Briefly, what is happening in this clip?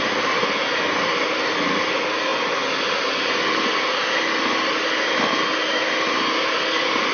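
Electric hand mixer running steadily at one speed, its beaters whisking a batter of eggs, sugar and oil in a bowl.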